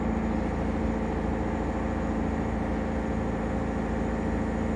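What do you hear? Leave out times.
Powder-coating setup running while an electrostatic powder gun sprays.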